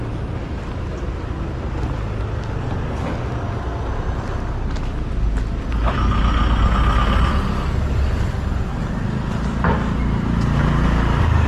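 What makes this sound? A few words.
motor vehicle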